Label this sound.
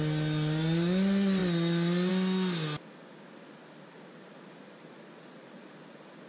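chainsaw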